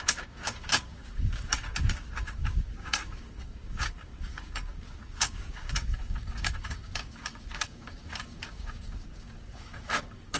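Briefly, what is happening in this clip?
Nuts and bolts being fitted and tightened onto a steel strut channel by gloved hands and a wrench: scattered metal clicks, light clanks and rubbing scrapes.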